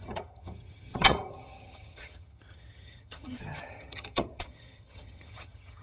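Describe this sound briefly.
Scattered clanks and knocks of a water-tank trailer's steel drawbar and support foot being handled by hand.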